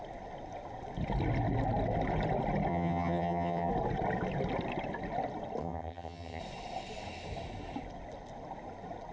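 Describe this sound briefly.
Scuba diver breathing through a regulator underwater: short hissing inhales alternating with loud bubbling exhales, four exhales in all.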